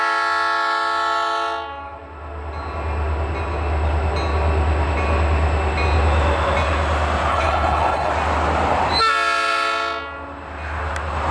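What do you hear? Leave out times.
Diesel freight locomotive's multi-chime air horn.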